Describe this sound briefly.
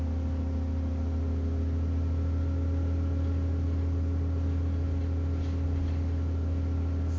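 Steady low hum of a city transit bus's engine and drivetrain, heard from inside the cabin while the bus is under way, over a steady hiss.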